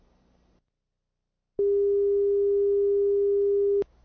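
Steady, mid-pitched pure reference tone (line-up tone) that starts about two seconds in and cuts off abruptly. It is the audio calibration tone laid down with the slate at the head of a broadcast videotape.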